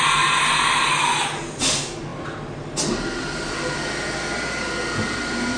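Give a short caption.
CNC vertical machining centre changing tools between the chamfer mill and the reamer.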